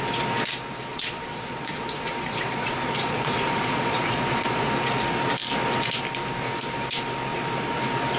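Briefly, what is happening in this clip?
Kitchen scissors snipping through swimming crab shell: irregular sharp clicks and crunches, over a steady stream of tap water splashing on a wooden cutting board.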